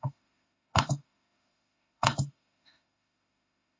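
Clicking at a computer: three quick double clicks spaced about a second apart, then a faint tick.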